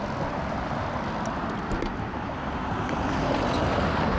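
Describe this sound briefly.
Road traffic going past on a street.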